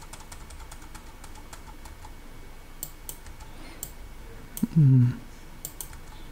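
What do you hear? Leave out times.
Computer keyboard's F5 key pressed over and over to refresh a web page.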